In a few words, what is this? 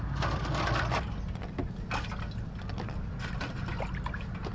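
water splashing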